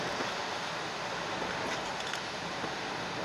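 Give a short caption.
Car driving through heavy rain on a flooded road, heard from inside the cabin: a steady rush of rain and tyre spray, broken by a few sharp clicks.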